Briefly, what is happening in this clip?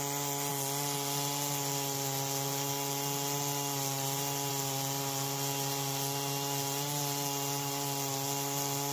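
Stihl MS660 two-stroke chainsaw held at full throttle in a chainsaw mill, ripping lengthwise through a pecan log under steady load.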